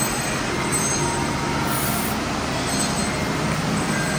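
Electric cotton candy machine running, its spinner head giving a steady whirring rumble that does not change.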